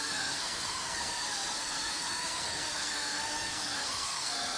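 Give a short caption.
FPV quadcopter's brushless motors and propellers whining in flight, the pitch rising and falling constantly with the throttle.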